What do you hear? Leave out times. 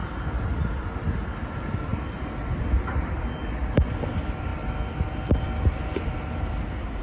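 Small birds chirping repeatedly over a steady low outdoor rumble.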